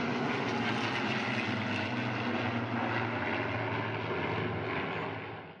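A formation of six piston-engined warbirds (a de Havilland Mosquito, a Spitfire, a Corsair, a Yak-3 and two P-51 Mustangs) flying past with a steady propeller-engine drone. The drone eases off slightly and then cuts off abruptly near the end.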